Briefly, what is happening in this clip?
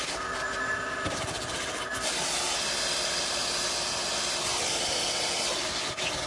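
Vacuum cleaner running steadily while its nozzle is rubbed back and forth over a car's carpeted floor mat to lift pet hair.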